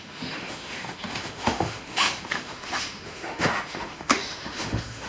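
Gift wrapping being torn and crumpled by hand: an irregular run of sharp crackles and rips, roughly two a second.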